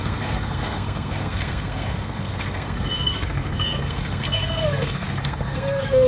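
A steady low mechanical hum, with a few short high chirps midway and two brief rising-and-falling calls near the end.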